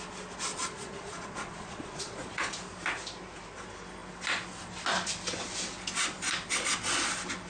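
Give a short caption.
Split pizza peel being slid and scraped over a floured wooden cutting board as its two halves are worked under a pizza: scattered knocks and clicks, with a few longer scraping passes.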